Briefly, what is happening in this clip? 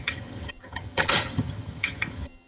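LEGO plates being pressed onto a baseplate.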